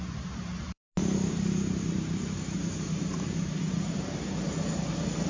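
A steady low engine-like hum with a hiss over it, which cuts out for a moment about a second in.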